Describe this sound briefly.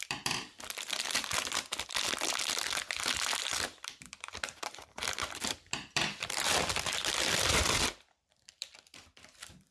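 Thin plastic bags crinkling and rustling as foam bead bricks are pulled out of them, in three long bursts with short pauses between.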